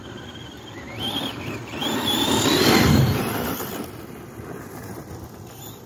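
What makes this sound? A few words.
RC truck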